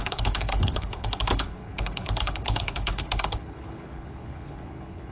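Rapid clicking like keyboard typing, in two quick runs with a short break between them. It stops about two-thirds of the way in.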